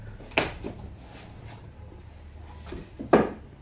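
Books being handled and set onto a shelf: a few short knocks and light scrapes, the loudest a little after three seconds in.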